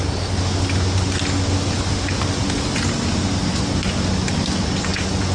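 Scattered raindrops ticking and pattering on the leaves of a forest after a storm, over a steady low rumble.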